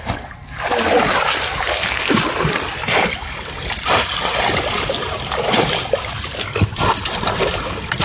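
Shallow river water splashing and trickling as someone wades through it, with a run of short splashes starting about a second in.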